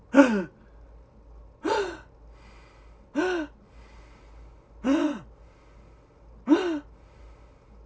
Sound effects > Human sounds and actions
Various short gasps.